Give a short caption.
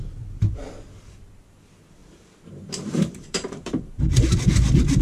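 Wood being sawn: a few knocks and clicks of handling.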